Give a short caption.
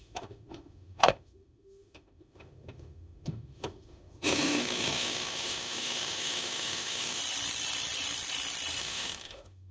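A few sharp tool clicks and knocks.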